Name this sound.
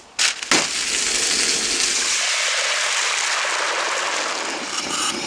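frying food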